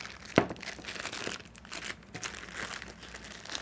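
Clear plastic bag crinkling and crackling irregularly as hands pull and twist it to get it open, with one sharper crack about half a second in.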